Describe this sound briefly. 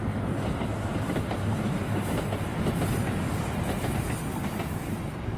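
JR Kyushu KiHa 220 diesel railcar running on single track, its diesel engine and wheel-on-rail clatter growing louder as it approaches. The sound is loudest.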